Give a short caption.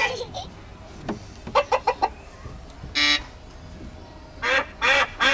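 Farm animal calls, likely played by the ride beside the sheep and goat figures.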